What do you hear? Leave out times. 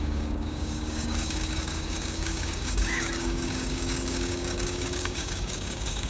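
Low, steady engine hum whose pitch creeps slightly upward, over a low rumble.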